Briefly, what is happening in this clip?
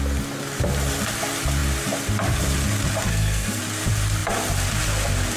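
Diced eggplant sizzling steadily as it fries in oil in a pan and is stirred with a wooden spoon.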